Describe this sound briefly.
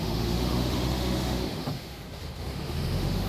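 JCB backhoe loader's diesel engine running under load, revving up and down repeatedly as the machine works.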